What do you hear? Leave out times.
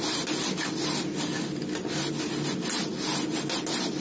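Folding pocket knife (MCusta) shaving a dry wooden stick.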